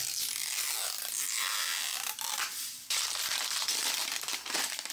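Plastic shrink-wrap crinkling and crackling as it is picked at and peeled off a plastic toy capsule, with a short break about three seconds in.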